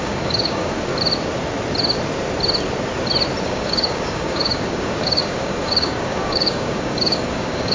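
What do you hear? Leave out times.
An insect chirping in the bush.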